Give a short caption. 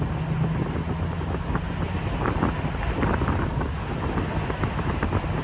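V8 engine of an open-top TVR burbling as it cruises along, heard from inside the open cockpit with wind buffeting the microphone.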